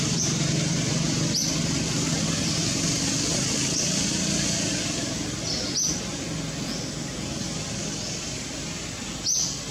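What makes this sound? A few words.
vehicle engine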